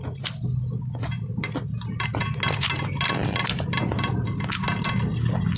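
Close-miked eating sounds: chewing and lip smacks heard as a dense run of sharp, irregular clicks, along with fingers mixing rice on a plate, over a steady low hum.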